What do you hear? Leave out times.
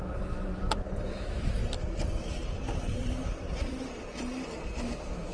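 Riding an electric fat-tyre bike.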